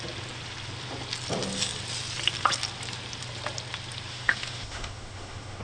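Oil sizzling as breaded turtle meat fries in a 12-inch cast iron pan, with a scatter of sharp clicks and crackles as the pieces are lifted out with metal tongs.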